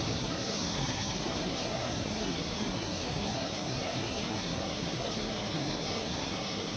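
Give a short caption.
Fast-flowing floodwater rushing steadily, with no breaks.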